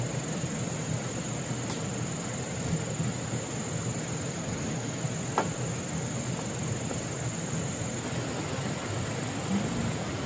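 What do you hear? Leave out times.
A steady, high-pitched drone of insects runs throughout. A few scattered knocks cut across it.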